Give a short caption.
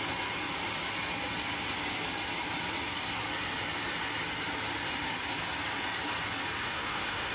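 Homemade circular-saw sawmill running steadily.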